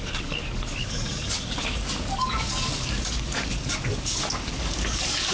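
Calamansi fruits tumbling out of a red mesh sack onto a heap on a wooden sorting table, with scattered small clicks and knocks. A rushing patter rises near the end as more fruit pours out.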